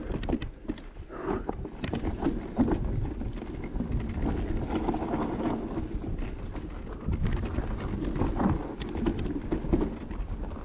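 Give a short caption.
Electric mountain bike ridden over rough trail: a steady low rumble with frequent irregular knocks and clatter from the tyres and bike over the ground.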